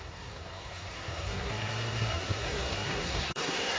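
A low engine rumble that swells over about two seconds and holds steady, then cuts off abruptly near the end.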